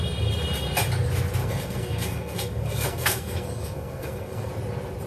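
Low steady background hum with several short, light clicks and knocks, a cluster of them in the middle and one more near the end.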